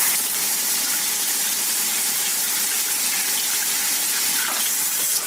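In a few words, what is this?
water tap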